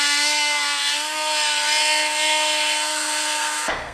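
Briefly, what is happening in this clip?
Clicks and knocks of a tool being handled and set up.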